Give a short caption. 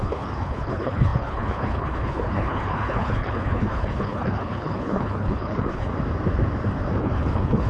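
Steady low wind rumble buffeting the camera microphone on open water.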